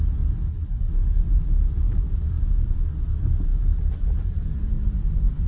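Steady low rumble of a car on the move, road and engine noise heard from inside the cabin.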